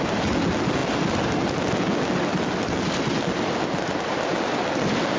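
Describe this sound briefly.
A firework barrage: many aerial shells bursting at once, their crackling and bangs running together into a dense, unbroken din.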